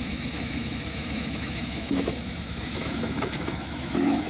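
Tractor engine driving a maize sheller, running steadily. A few short louder sounds come over it, the loudest about three and a half seconds in.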